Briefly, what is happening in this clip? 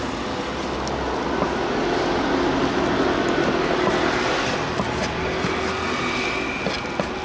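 A kitchen knife knocking against a wooden cutting board at irregular intervals as pork offal and sundae are chopped, over steady street traffic noise.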